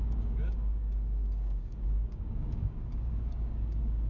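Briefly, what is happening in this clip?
Cabin of a 2004 Seat Ibiza 1.8 20-valve turbo on the move.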